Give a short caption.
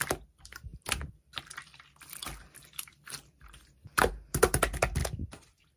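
Clear slime being squished, stretched and folded by hand, giving quick runs of clicks and crackles from trapped air.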